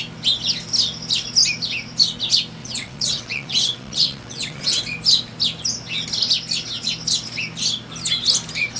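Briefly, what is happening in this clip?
A group of house sparrows chirping rapidly and without a break, many short, sharp chirps overlapping, as males flutter and display around one another in spring courtship. A steady low hum runs underneath.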